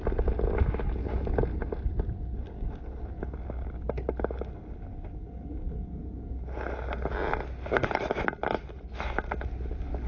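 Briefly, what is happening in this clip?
Wind buffeting the handlebar-mounted camera's microphone: a steady low rumble.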